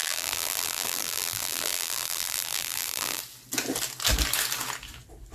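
Plastic bubble wrap crinkling as hands fold it around strands of beads, loudest just after the start and dying away about three seconds in, followed by a soft thump.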